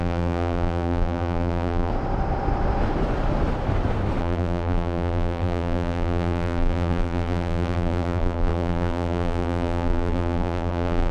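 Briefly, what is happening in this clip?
Honda Transalp motorcycle riding at a steady pace: engine hum under a thick bed of wind and road noise.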